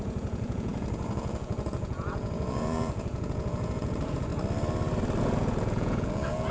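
Motor scooter engine running close to the microphone, a dense low throb.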